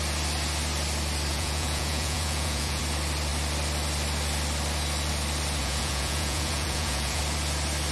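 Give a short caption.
Large band sawmill running loud and steady, a constant low hum under a broad hiss, as its blade saws a slab off a trembesi (rain tree) log.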